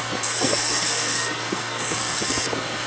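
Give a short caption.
Bench grinder running with a steady hum while a small piece of metal held in pliers is ground against the wheel.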